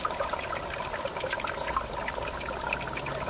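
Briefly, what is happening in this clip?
River water trickling and gurgling steadily, with many small quick splashes.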